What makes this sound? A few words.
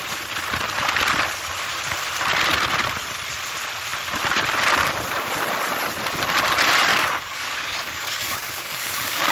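boat wind noise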